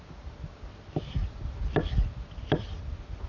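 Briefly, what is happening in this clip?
Chef's knife slicing up a fresh peach, with three sharp knocks as the blade hits the cutting surface.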